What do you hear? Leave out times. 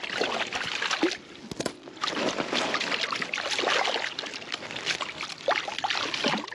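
Water sloshing, trickling and splashing in irregular spurts with small gurgling chirps.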